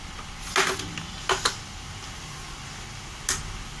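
Plastic snap clips of an Acer Aspire 3 laptop's bottom cover clicking loose as the cover is pried off the keyboard deck: a few short sharp clicks, the loudest about half a second in.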